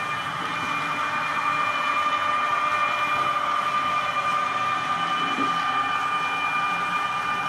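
Model train running on the layout: a steady high whine made of several held tones over a rolling hiss.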